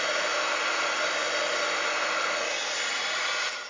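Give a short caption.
Handheld craft heat gun blowing with a steady whir and a faint hum.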